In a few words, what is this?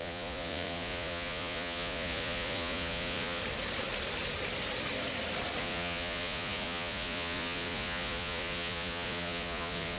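stream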